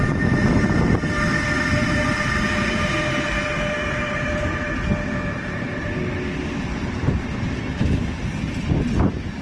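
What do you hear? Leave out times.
Bombardier Traxx F140 MS2e electric locomotive pulling a passenger train away.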